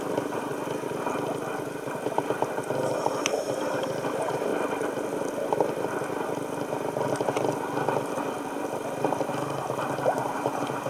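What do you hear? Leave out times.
Underwater ambience picked up by a camera beneath the surface.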